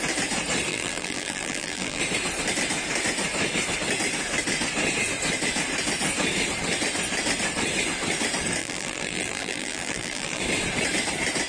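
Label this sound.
passenger train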